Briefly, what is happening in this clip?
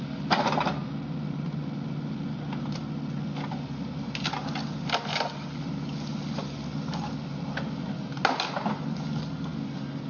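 Kubota mini excavator's diesel engine running steadily under load while its hydraulic tree shear cuts branches, giving several sharp cracks and snaps of breaking wood.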